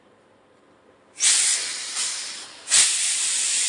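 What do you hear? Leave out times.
Two loud hisses of compressed air venting from a train's air system.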